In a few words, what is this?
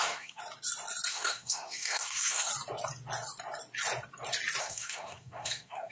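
chewing popcorn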